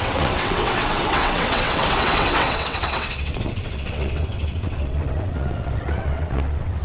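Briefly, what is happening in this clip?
Big Thunder Mountain Railroad mine-train roller coaster running along its track, a heavy low rumble of the cars with wind and track noise.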